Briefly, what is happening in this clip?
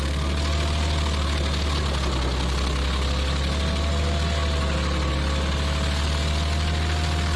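Rayco RG50 stump grinder running hard as its cutter wheel grinds a pine stump into chips. The engine noise is loud and steady, and its pitch wavers up and down a little as the wheel bites.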